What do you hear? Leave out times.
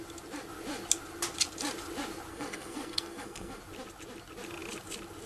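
Utility knife blade scraping and shaving thin slivers off a small piece of wood, a run of light scrapes and sharp little clicks, over a steady low hum.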